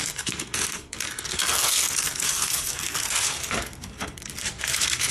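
Clear plastic protective film on a diamond painting canvas crinkling and crackling irregularly as hands unfold the canvas and smooth it flat.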